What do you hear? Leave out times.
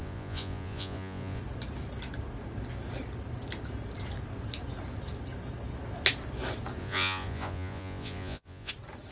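Close-up eating sounds of mustard greens and pork.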